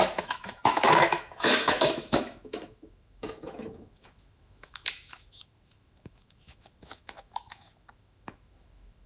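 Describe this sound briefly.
Close-up handling of slime-making supplies: scattered clicks and taps.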